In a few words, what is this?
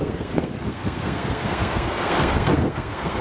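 wind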